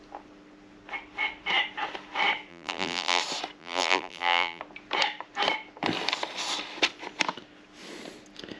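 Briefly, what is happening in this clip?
Mercury 3.5 hp four-stroke outboard being turned over by hand with its recoil starter rope, pulled in short slow tugs: irregular clicks and rattles from the starter and engine. The engine is being brought round to the flywheel timing mark for a valve clearance check.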